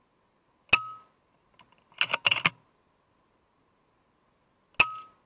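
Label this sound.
air rifle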